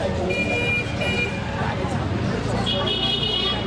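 A vehicle horn on a busy street beeps twice in quick short blasts about half a second in, then gives a longer honk near the end, over people's voices and passing traffic.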